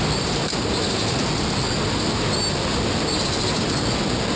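Spinning reel being fished: one sharp click about a second in, like the bail snapping shut after a cast, over a low steady hiss. Faint high chirps come and go now and then.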